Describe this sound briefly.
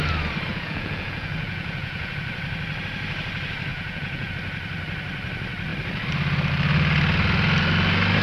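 Ducati Multistrada 1200S's L-twin engine running on the move.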